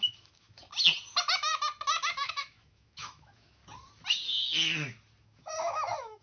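A baby laughing hard in several bursts of quick, repeated giggles, with one longer squeal near the middle that falls steeply in pitch.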